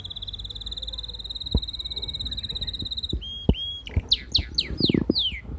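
Red canary singing: a long rapid trill held at one high pitch for about three and a half seconds, then a run of quick falling notes. A few dull knocks sound alongside.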